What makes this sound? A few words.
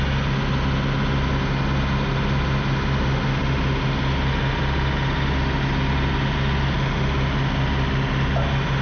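truck engine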